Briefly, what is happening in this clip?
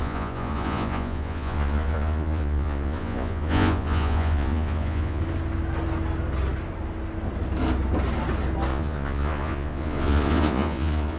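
Diesel engine of a Venetian waterbus (vaporetto) rumbling low and steady while the boat sits at the landing stage.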